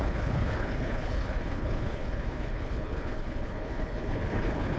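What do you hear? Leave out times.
Single-cylinder dual-sport motorcycle engine running steadily under way on a dirt road.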